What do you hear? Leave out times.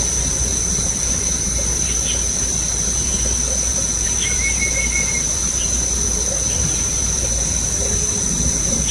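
Steady high-pitched insect drone.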